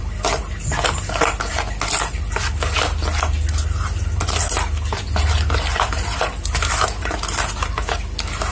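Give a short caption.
A plastic seasoning sachet crinkling as it is handled and snipped open with scissors, with scattered light clicks and rustles.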